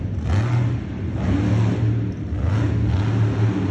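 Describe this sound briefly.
Bounty Hunter monster truck's engine running loud, revving up and dropping back again and again as the truck drives and turns.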